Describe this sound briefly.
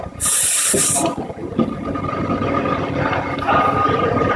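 Steady hum of lab machinery with a thin high whine while a bridge is slowly loaded in a testing frame.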